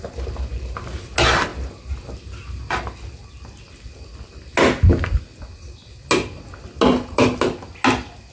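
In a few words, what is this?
ladle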